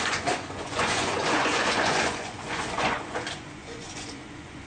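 Potting mix being scooped and poured by hand into a plant pot: a run of rustling scrapes that dies down after about three and a half seconds.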